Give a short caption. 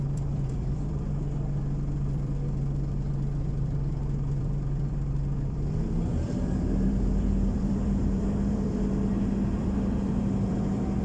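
Scania OmniCity city bus engine running at a steady idle hum, heard from inside the bus.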